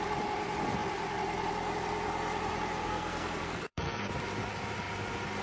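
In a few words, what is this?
water pump engine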